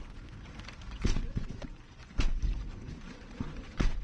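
Partly filled plastic water bottles flipped onto a trampoline mat, landing with dull thuds about a second apart and a last one near the end, over a light patter of rain.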